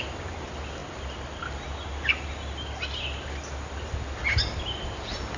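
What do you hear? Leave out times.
Bali starling giving short, sharp calls, about a dozen spaced irregularly, over a steady high-pitched hum.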